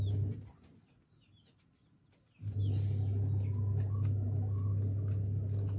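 A steady low hum with several overtones, stopping about half a second in and starting again a couple of seconds later, with short bird chirps over it.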